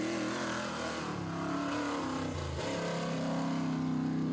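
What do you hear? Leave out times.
Off-road race vehicle's engine revving hard, its pitch rising and falling over and over as the throttle is worked, with short drops to low revs several times.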